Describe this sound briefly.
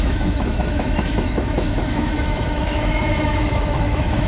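Double-stack container freight train rolling past close by: a steady loud rumble and clatter of wheels on rail, with a faint high wheel squeal now and then.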